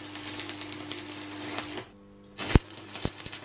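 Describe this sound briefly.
MIG welder arc crackling and spitting as beads are run on steel, in two stretches.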